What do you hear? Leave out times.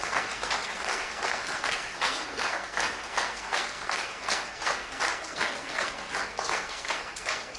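Audience applauding.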